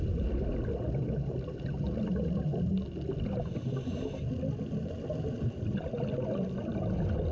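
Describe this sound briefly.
Underwater sound of a scuba diver breathing through a regulator.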